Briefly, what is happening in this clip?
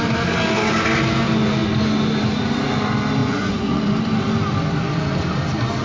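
Engines of several stock cars racing on a dirt track, running hard at high revs.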